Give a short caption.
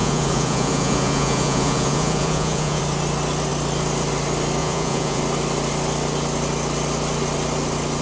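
EZ Boardwalk 40 bandsaw mill's gas engine running steadily as its band blade saws lengthwise through a white oak log.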